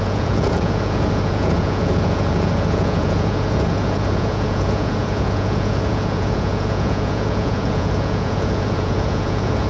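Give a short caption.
Engine of a pulling vehicle running steadily at low revs.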